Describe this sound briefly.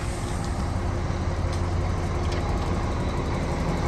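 Volvo A25D articulated dump truck's diesel engine running steadily at idle.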